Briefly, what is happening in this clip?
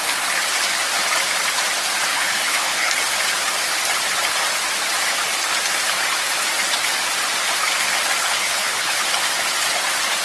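Steady rainfall, an even dense hiss of drops.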